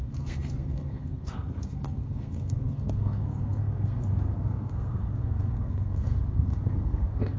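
Outdoor ambience: a steady low rumble, a little louder from about two and a half seconds in, with scattered light clicks.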